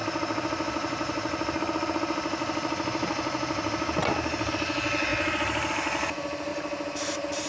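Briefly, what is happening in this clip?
Homemade air compressor running with a steady hum.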